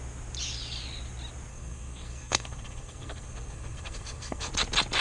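A run of sharp metallic clicks, about five or six a second, getting louder toward the end, typical of a ratchet wrench being worked on a bolt. A short high squeak comes about half a second in, and a steady low hum runs underneath.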